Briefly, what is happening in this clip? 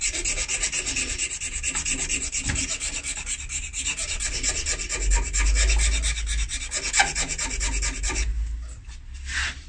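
Hand file worked back and forth over a stem clamped in a lathe chuck that is not running.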